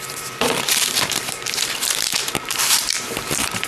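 A Yu-Gi-Oh Stardust Overdrive foil booster pack wrapper crinkling as it is handled, a dense run of crackly rustles starting about half a second in.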